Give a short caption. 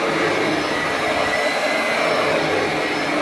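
Royal commercial heavy-duty upright vacuum cleaner running steadily while pushed over carpet, a loud, even motor whine over rushing air.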